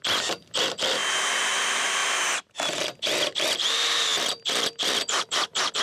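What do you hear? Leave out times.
A table saw runs and cuts along the wooden roost bars, its blade set at an angle to round off their edges.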